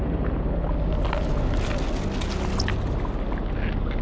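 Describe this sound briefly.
Underwater ambience: a steady low rumble.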